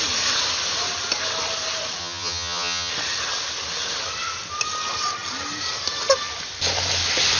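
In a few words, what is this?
frying food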